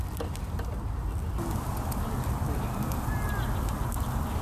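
Steady low wind rumble on the microphone outdoors, with scattered light clicks and a single short bird chirp about three seconds in.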